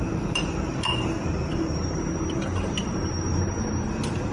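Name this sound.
glass cups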